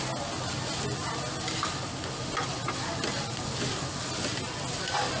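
Wide flat noodles and vegetables sizzling on a flat-top griddle while metal spatulas toss and scrape them, with several sharp clinks of spatula on the hot plate over a steady frying hiss.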